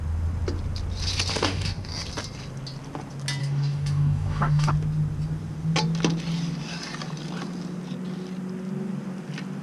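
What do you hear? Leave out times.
Metal cookware clinking and knocking: a steel strainer, pot and utensils being handled during a crawfish boil.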